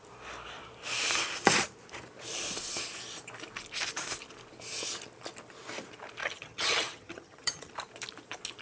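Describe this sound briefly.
Two people eating Chapagetti black-bean-sauce instant noodles at close range: several loud slurps of noodles and wet chewing, with short clicks and smacks in between.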